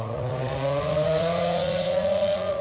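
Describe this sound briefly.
BMW M6 with an Eisenmann race exhaust accelerating hard, its exhaust note climbing in pitch and growing loud.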